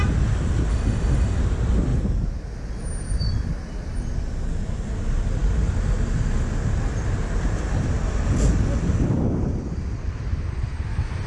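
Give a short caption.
Steady engine and road rumble of a car driving slowly through city traffic.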